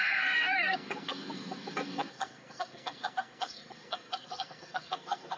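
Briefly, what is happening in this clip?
Phoenix roosters (a long-tailed ornamental breed) crowing.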